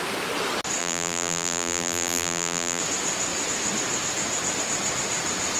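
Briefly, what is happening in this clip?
Steady rushing of a flowing stream.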